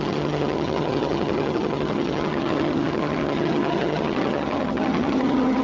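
Steady running noise of a hovering Westland Whirlwind rescue helicopter's turbine engine and rotor, heard from the open cabin doorway. A steady low hum runs under it, and a second, slightly higher hum joins about halfway through.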